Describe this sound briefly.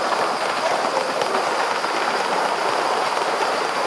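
Live-steam model locomotive and its train of open goods wagons running past close by: a steady, rapid clatter of small wheels on the rails under a hiss like rain.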